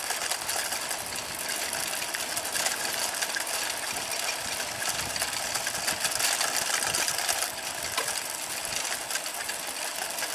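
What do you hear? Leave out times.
A bicycle rolling along an asphalt path: a steady rushing hiss of tyres and moving air, with fast fine clicking from the chain and freewheel.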